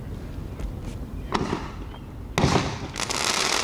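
Consumer fireworks going off: two sharp bangs about a second apart, the second followed by about a second of hissing crackle.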